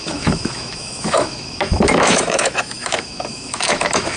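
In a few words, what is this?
horn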